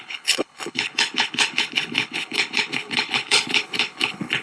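Kitchen knife chopping a raw potato on a wooden cutting board, the blade knocking the board. One knock, a short pause, then fast, even chopping at about five strokes a second from about a second in, stopping just before the end.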